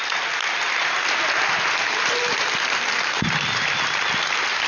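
Audience applauding steadily, with a few sharper single claps at the start and one loud thump about three and a half seconds in.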